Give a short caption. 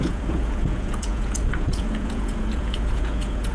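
Close-miked eating of chowmein and fuchka (panipuri): chewing and mouth sounds broken by many small crisp clicks and crunches as the fried puri shells are cracked, over a steady low hum.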